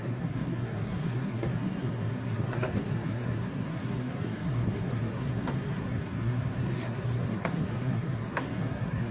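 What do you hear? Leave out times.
Chicken and onions frying in a nonstick wok, sizzling steadily, with a wooden spatula scraping and tapping the pan now and then. A steady low hum runs underneath.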